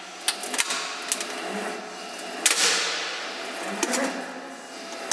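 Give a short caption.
Downspout roll forming machine running.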